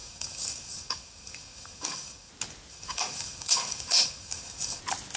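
Homemade soap-based slime being squeezed and worked in the hands, giving irregular sticky clicks and pops. Two louder pops come about three and a half seconds in.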